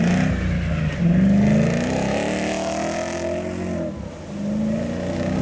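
Nissan Patrol 4x4 engine revving hard under load, its pitch climbing and dropping back several times as the driver works through the gears and the throttle. A rush of spray from the wheels ploughing through water joins in about halfway through.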